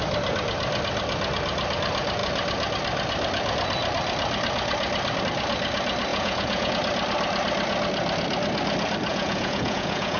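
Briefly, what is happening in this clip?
Antique farm tractor engines running steadily under load while pulling plows through cornstalk stubble.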